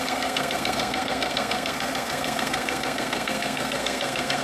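Homemade two-cylinder double-acting model steam engine running steadily under load, driving a small generator, with a fast, even mechanical beat over a steady hum.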